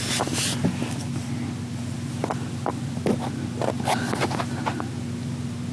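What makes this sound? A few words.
handling noise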